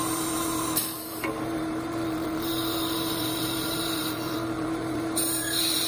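Automatic wood lathe running: a steady motor hum with one constant tone while its tools drill into the end of a spinning wooden blank and cut its outside, with a higher hiss of cutting that comes and goes. Two sharp clicks sound about a second in.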